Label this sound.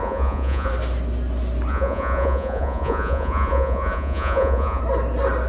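dog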